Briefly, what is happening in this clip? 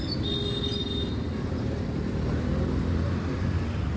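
Busy street traffic of motorcycles, scooters and auto-rickshaws running past, a steady engine and road rumble with several short vehicle horn toots.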